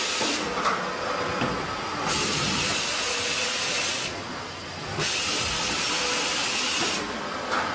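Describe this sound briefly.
Automatic drilling and tapping machine at work.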